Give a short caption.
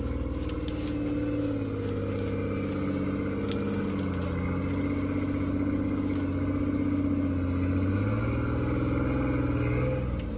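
Nissan-based rock crawler's engine running and revving up and down as the rig crawls off-road, with scattered knocks and scrapes throughout.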